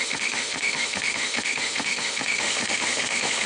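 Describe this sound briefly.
Small model stationary steam engine running fast: a rapid, even stream of exhaust beats over a steady hiss.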